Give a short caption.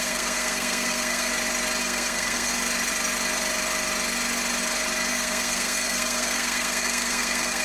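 A steady, unchanging machine-like drone: a buzzing hum with several fixed tones over a noisy hiss.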